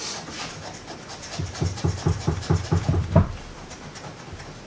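A coin scratching the coating off a scratch-off lottery ticket: light scraping at first, then a run of quick back-and-forth strokes, about five a second, ending in one harder stroke about three and a half seconds in.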